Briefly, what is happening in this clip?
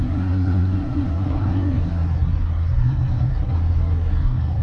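Caterpillar 615C elevator scraper's diesel engine running steadily, heard from inside the cab. A higher hum swells and fades a few times over the steady drone.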